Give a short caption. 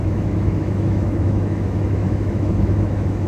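Steady low hum and rumble of room background noise, unchanging throughout.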